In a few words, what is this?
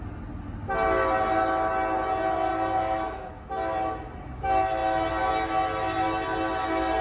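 freight train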